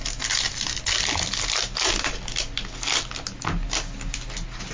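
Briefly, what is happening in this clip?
Foil wrapper of a Panini Revolution basketball card pack being torn open and crinkled by hand.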